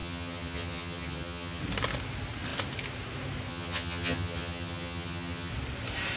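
Clear plastic packaging film crinkling and crackling in the hands, with small clicks against the packing machine's metal rollers as the film is threaded through its date printer. Short clusters of sharp crackles and clicks come about 2, 3 and 4 seconds in, with a softer rustle near the end, over a steady background hiss.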